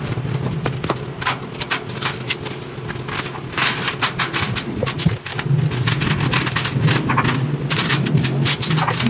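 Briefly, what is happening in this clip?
Metal wire panels of a folding pet playpen being unwrapped and unfolded: irregular clinks and clatters of the wire frames, with rustling of the plastic wrapping.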